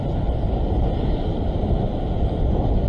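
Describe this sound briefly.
Heavy surf breaking and washing over a rock shore platform, a steady rushing rumble, with wind buffeting the microphone.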